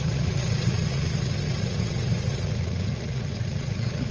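Off-road 4x4's engine running at a steady idle, its pitch holding even.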